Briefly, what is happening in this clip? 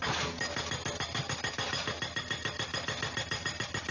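Excavator-mounted hydraulic rock breaker on boulders, over the excavator's diesel engine running.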